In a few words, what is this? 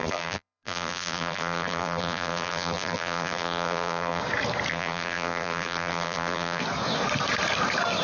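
rooster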